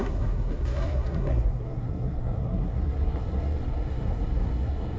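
Loud, deep rumbling drone, a designed horror-film ambience, with a few knocks in the first second or two. From about two seconds in a steady electric hum runs over it.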